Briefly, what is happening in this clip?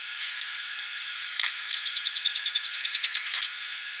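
Scissors cutting through shirt fabric in several runs of quick snips, each run ending in a sharper snap, with quiet pauses between runs while the fabric is handled.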